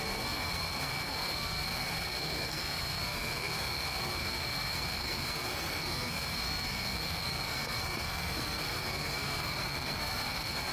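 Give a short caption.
Steady low hiss with a faint, constant high-pitched whine.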